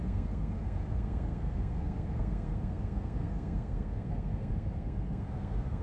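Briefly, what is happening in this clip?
Semi-truck engine drone and road noise heard inside the cab while cruising at highway speed, a steady low rumble throughout.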